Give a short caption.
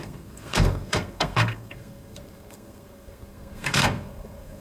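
Hard knocks and clacks from the metal parts of a Brunswick GS-X ball accelerator, irregular and grouped.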